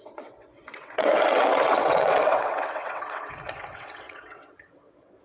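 A bowlful of small kair berries poured into a plastic jar of water: a sudden splashing rush that starts about a second in and trails off over the next few seconds.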